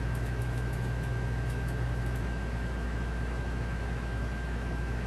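Steady room hum and hiss with a constant high-pitched whine running under it, and a few faint ticks in the first couple of seconds.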